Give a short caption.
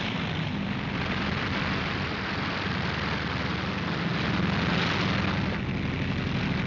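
Propeller aircraft engines droning steadily in flight, a dense, loud and even drone with a rushing noise over it.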